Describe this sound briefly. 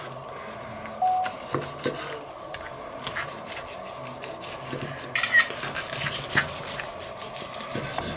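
Carving knife sawing through roast goose and scraping on a wooden cutting board.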